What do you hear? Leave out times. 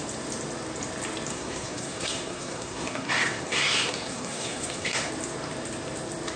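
A spoon stirring a pot of thick vegetable soup: the liquid sloshes in a few short, faint swishes over a steady low hum.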